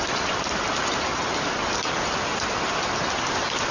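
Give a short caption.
Steady rain falling: an even hiss with many scattered sharp drop hits.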